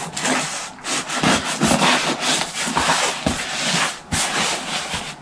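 A knife blade sawing and scraping along the top seam of a cardboard shipping box, a run of rough strokes that stops about four and a half seconds in.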